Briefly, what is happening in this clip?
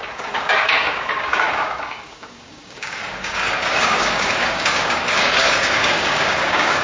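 Chain hoist with its chains clattering and ratcheting in quick irregular bursts as the helicopter is hoisted.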